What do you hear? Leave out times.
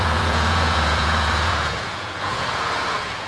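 Oshkosh M977 HEMTT 8x8 truck's two-stroke V8 diesel engine pulling away under load, the engine note rising in several surges of acceleration and dropping between them.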